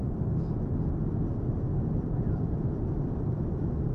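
Steady low cabin noise of a Boeing 787 Dreamliner in cruise: engine and airflow noise heard from inside the cabin.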